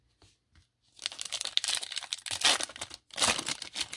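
A foil trading-card pack wrapper being torn open and crinkled by hand, in two crackly stretches starting about a second in.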